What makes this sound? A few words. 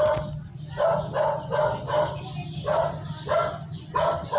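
dog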